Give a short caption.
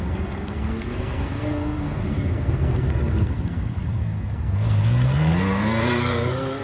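High-performance car engines accelerating hard. One engine's note rises in pitch.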